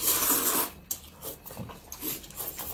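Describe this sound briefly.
People slurping noodles: several loud, wet slurps spread through, with quieter eating sounds and small clicks of chopsticks against bowls between them.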